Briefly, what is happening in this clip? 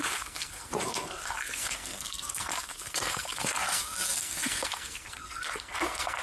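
Shallow water sloshing and trickling, with many small irregular splashes.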